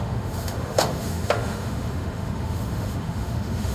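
A few light metal clicks and taps as a caliper bolt is slipped into a trailer disc brake caliper and started by hand; the sharpest click comes about a second in. A steady low hum runs underneath.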